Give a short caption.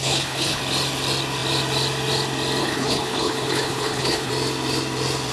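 John Deere farm tractor's engine working hard under load as it pulls a weight-transfer sled, a steady loud drone.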